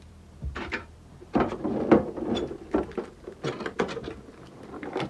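Foil Pokémon booster-pack wrappers crinkling and rustling as they are picked up, handled and laid down, in a run of irregular short rustles and light taps.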